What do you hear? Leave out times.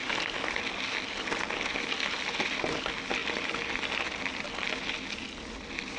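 Bicycle tyres rolling over a rough, unpaved track, a steady crackle thick with small clicks and rattles.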